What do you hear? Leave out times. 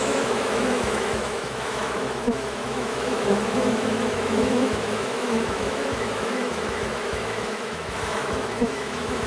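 Honeybees buzzing in a steady, even hum.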